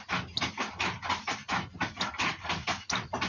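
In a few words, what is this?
hawk chick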